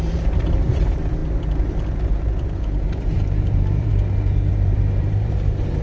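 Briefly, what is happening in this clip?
Steady low engine drone and road rumble heard from inside a moving vehicle's cabin.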